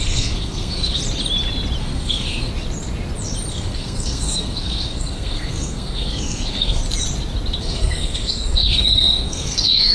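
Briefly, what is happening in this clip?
Small songbirds twittering: many short, high chirps and whistled notes throughout.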